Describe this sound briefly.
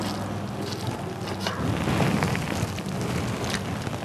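Close-up eating sounds: chewing a mouthful of rice and mashed pumpkin vorta, with fingers mixing rice on a plate, heard as a steady run of small clicks and smacks.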